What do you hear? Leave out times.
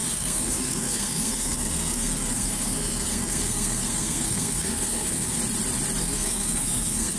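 Chicken wings sizzling in hot oil in a frying pan, a steady hiss over a low hum.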